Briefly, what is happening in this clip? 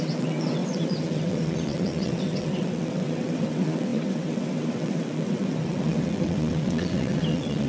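Outdoor woodland ambience: a steady low hum of background noise.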